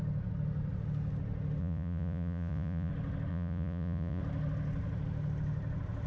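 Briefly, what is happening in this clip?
Ford 6.2-litre six-cylinder diesel engine of a 1970 County 1004 Super Six tractor idling steadily, heard up close.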